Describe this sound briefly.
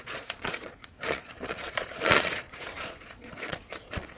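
Dry palm-leaf strips rustling and crackling as they are pulled and tucked through a woven palm chair cover, with scattered sharp clicks.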